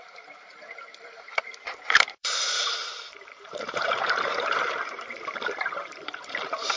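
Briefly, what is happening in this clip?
Scuba regulator breathing underwater: slow, irregular breaths, each a high hissing inhale through the regulator and a gurgling rush of exhaled bubbles.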